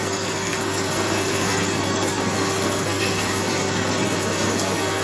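Cube ice machine running in its freeze cycle: water circulating and splashing over the evaporator grid, over a steady motor hum. The evaporator is below freezing and ice is forming, a sign that the refrigeration side is working normally.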